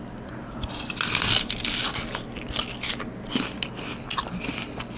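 A bite into a firm, crunchy SugarBee apple about a second in, with a burst of crisp crunches, then chewing with scattered softer crunches.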